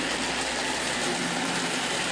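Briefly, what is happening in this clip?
Märklin model trains running on the layout's track: the locomotives' small electric motors and wheels make a steady whirring rattle.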